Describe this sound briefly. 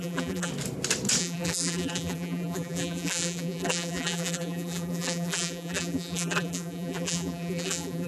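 Irregular small clicks and taps as fingers work laptop SO-DIMM memory modules out of and into their slots and press on the slot clips and casing of an Acer Aspire TimelineX laptop, with a few sharper snaps, over a steady low hum.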